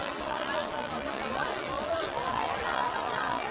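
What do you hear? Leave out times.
A large street crowd of marchers talking at once: a steady babble of many overlapping voices.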